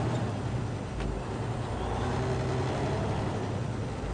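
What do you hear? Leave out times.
Semi truck's diesel engine heard inside the cab, pulling up through the gears as the truck gets under way.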